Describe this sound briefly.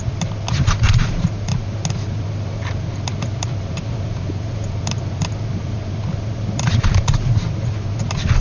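Computer keyboard typing and mouse clicks in a few short scattered bursts, over a faint steady low hum.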